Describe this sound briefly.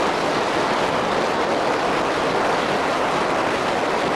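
Steady, loud wind noise on the microphone from the airflow past a hang glider in flight.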